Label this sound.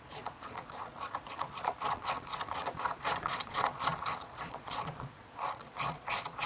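ratchet wrench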